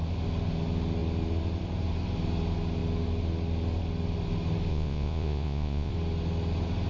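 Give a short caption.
Cessna 172's piston engine and propeller running steadily at climb power, heard from inside the cabin.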